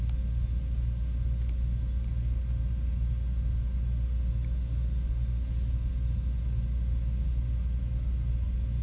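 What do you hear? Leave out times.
A steady low rumble throughout.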